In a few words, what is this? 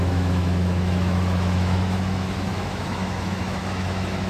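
combine harvester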